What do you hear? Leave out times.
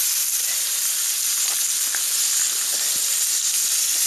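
Slices of ham sizzling in a frying pan on campfire embers: a steady frying hiss with scattered small pops.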